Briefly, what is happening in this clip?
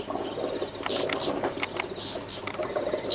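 African elephants drinking at a waterhole: irregular splashing and trickling water as trunks dip and draw, with many scattered sharp clicks and short hissy sounds.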